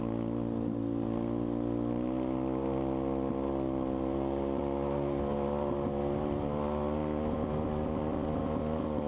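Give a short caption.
Single-cylinder four-stroke pit bike engine running under way, heard close up from the bike being ridden.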